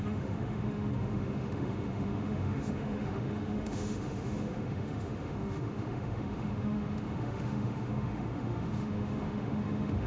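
Steady road and engine noise of a car driving, heard inside the cabin, with a low steady hum.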